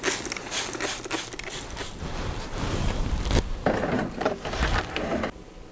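Hand-pump plastic spray bottle misting water in quick repeated squirts, about four a second. After about two seconds it gives way to fainter rustling handling noise with a few dull knocks.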